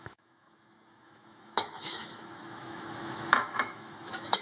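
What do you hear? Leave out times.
A metal perforated skimmer spoon stirring and scraping around a steel pot of milky liquid, with clinks against the pot's sides.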